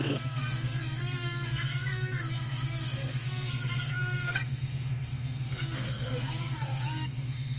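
Handheld rotary tool grinding the edge of a speaker hole cut in a wooden panel, its pitch wavering as it bites into the wood. It comes in short stretches with abrupt breaks, about four seconds in and again near the end.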